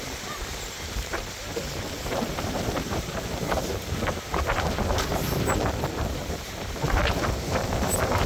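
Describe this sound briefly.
Wind buffeting the microphone: a loud, uneven low rumble, with indistinct voices in the background.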